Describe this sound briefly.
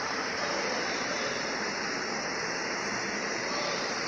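Steady loud machinery noise in a ferry's enclosed vehicle deck: the ship's engines and ventilation running without a break.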